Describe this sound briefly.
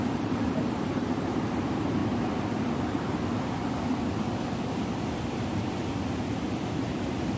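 Waterfall rushing in a steady roar of water noise.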